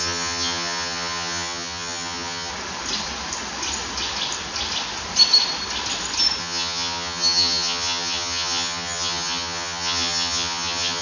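Small birds calling faintly: many brief, thin, high-pitched chirps and a few short whistles, coming more thickly from about three seconds in. A faint steady hum runs underneath.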